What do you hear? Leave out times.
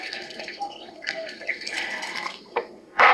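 Squirt grapefruit soda poured from a can into a clay jarrito, with a fizzing pour.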